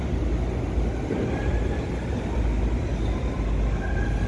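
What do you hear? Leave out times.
Electric commuter train approaching slowly: a steady low rumble with a faint whine that rises a little in pitch.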